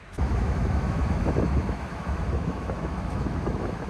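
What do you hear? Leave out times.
EMD and GE diesel-electric freight locomotives running, with a deep engine rumble and a few sharp clicks.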